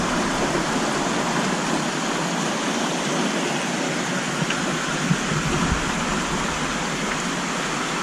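Steady rushing water noise from a large aquarium's water circulation and aeration, even throughout.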